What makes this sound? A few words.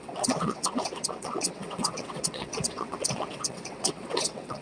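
pocket watch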